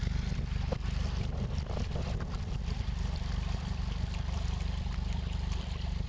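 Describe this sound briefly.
Narrowboat's inboard engine running steadily at low speed, a continuous low rumble as it drives the boat slowly forward.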